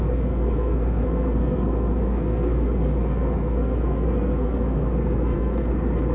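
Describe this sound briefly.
Airbus A320 cabin noise in flight, heard from inside at a window seat: a steady, deep rumble of engines and rushing air.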